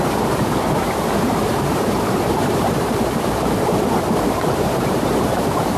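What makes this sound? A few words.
ambient noise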